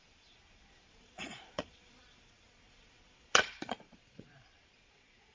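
Axe splitting a firewood round on a chopping block: a light knock about one and a half seconds in, then one hard sharp strike a little before the middle, followed by a few smaller knocks of wood.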